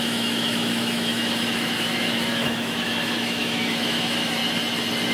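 A steady mechanical hum with a hiss over it, unchanging in level.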